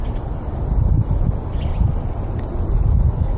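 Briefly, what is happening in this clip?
A steady high-pitched insect drone over a low rumble.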